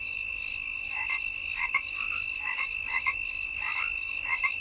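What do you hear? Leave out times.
Frogs croaking at night: short croaks repeating irregularly, often in pairs, over a steady high-pitched trill.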